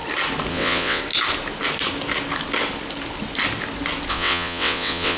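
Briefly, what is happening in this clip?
A person chewing food close to the microphone: crisp crunches, such as fresh cucumber salad gives, and short wet mouth clicks scattered throughout.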